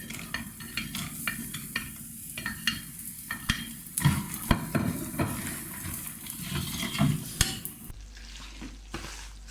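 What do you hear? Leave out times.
Walnuts, peanuts and slivered almonds being stirred in a stainless steel frying pan with a plastic spatula: irregular scraping of the spatula on the pan and nuts clattering.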